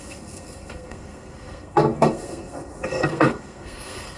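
Rods of a flexible overhead camera arm being set down on a desk and knocking against it and each other: a pair of hard clacks about two seconds in and another pair about a second later.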